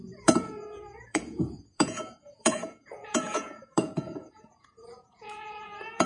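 Metal spoon and fork clinking against a plate as food is scooped up, in sharp strikes every half second or so with a lull about three and a half seconds in, and an animal calling between the clinks.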